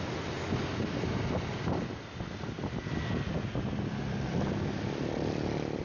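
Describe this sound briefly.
Steady engine and wind noise from riding in road traffic on a motorcycle, with a large truck and other motorcycles close by.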